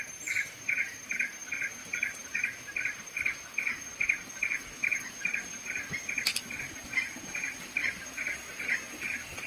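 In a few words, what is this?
animal call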